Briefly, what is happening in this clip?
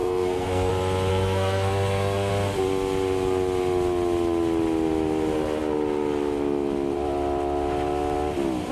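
Honda CBR250RR's 250 cc parallel-twin engine running through an R9 GP SS aftermarket exhaust while being ridden. It holds steady revs whose pitch slowly sags and climbs, with a few brief dips.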